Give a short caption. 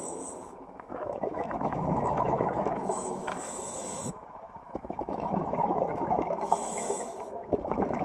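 A scuba diver breathing through a regulator underwater.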